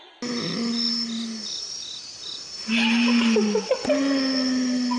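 Night insects chirring steadily, one line pulsing about twice a second, under three long low held tones and a few short falling whines. The sound starts abruptly about half a second in.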